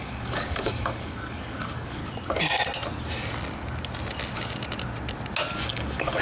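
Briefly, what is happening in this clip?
Socket ratchet clicking in short bursts, with metal clinks of wrenches, as a stubborn engine mounting nut on a Puch Maxi moped is worked loose. The nut is hard to break free because it was set with blue Loctite.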